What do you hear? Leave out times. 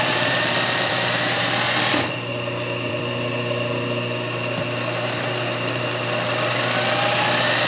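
Singer 20U industrial zigzag sewing machine running continuously while stitching satin-stitch machine embroidery, with a steady motor hum.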